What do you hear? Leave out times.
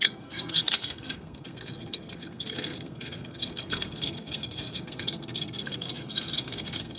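Rapid, irregular metallic clicking and rattling of a wrench and bolts worked on a steel ball-valve mounting bracket, over a low steady hum.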